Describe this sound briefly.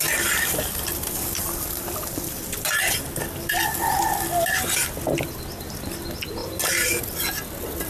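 Fish frying in hot oil in a metal wok, sizzling steadily, while a metal spatula scrapes and clanks against the pan several times. A rooster crows in the background a few times.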